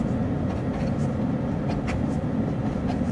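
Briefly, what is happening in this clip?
The fine nib of a Hong Dian fountain pen writing on paper, heard only as faint, scattered scratches. The nib is smooth, writing quietly with little sound coming from it. A steady hum from a room air conditioner runs underneath and is the loudest sound.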